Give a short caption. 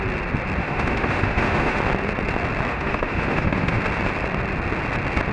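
Distant AM medium-wave broadcast on 954 kHz received through a software-defined radio, heard as a steady hiss of noise and crackling static, narrow and muffled by the AM filter.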